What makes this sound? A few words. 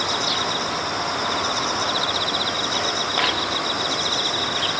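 insects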